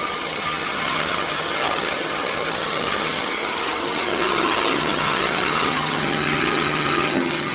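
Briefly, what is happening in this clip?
iRobot Roomba s9+ robot vacuum running: a steady whir of its suction fan and brushes, with a few faint whining tones.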